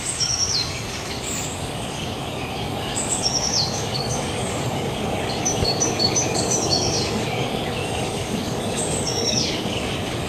Rissen, Hamburg, Deutschland - the bird in springmood
although its about zero Celsius